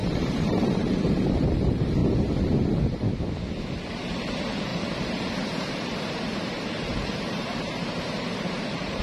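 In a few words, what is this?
wind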